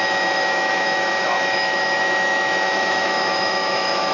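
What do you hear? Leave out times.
MD 500 helicopter in cruise flight heard from inside the cabin: the Allison 250 turboshaft engine's steady whine, with several high pitched tones held level, over a loud constant rush of rotor and airframe noise.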